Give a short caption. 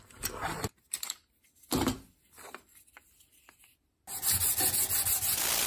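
Scattered clicks, taps and knocks of glued white-oak pieces being fitted together and set in a quick-grip bar clamp.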